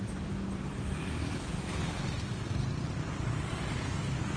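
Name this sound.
street traffic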